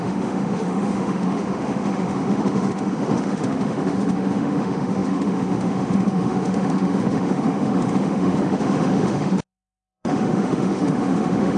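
Steady drone of a car's engine and tyres on the road, heard from inside the moving car's cabin, broken once by a half-second gap of silence about nine seconds in.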